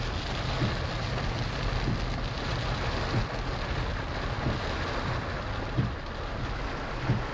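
Steady heavy rain with a car driving on wet road through a thunderstorm downpour. A faint knock repeats about every second and a quarter.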